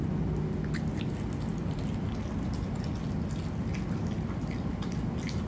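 Opossum chewing and biting at a rotisserie chicken, pulling at the meat, heard as many short irregular clicks. A steady low hum runs underneath.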